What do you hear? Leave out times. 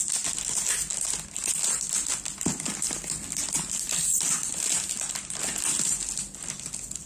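Plastic snack wrapper and its foil inner wrap crinkling and rustling as they are pulled open by hand.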